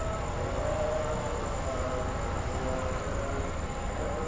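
CC 206 diesel locomotive approaching, heard as a steady low rumble with faint wavering tones above it. A steady high insect trill runs behind it.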